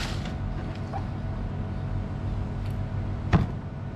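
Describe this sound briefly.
Steady hum of workshop machinery.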